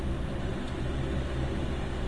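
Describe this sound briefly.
Steady low mechanical hum, with a few sharp light clicks and taps as the plastic toy van body and its parts are handled.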